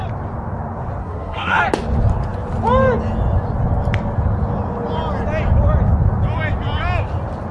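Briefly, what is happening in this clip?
Voices calling out on a baseball field over a steady low rumble.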